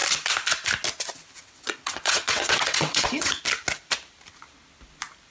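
A deck of Fountain Tarot cards shuffled by hand: a quick run of crisp card flicks and slaps for about four and a half seconds, then it goes quiet, with a single soft tap near the end.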